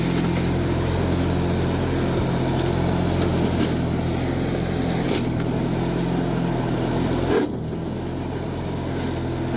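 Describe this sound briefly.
Lawn tractor's 18-horsepower twin-cylinder engine running steadily with the mower blades engaged, cutting through weeds and brush. A few short knocks come through, with the engine note dipping slightly after them.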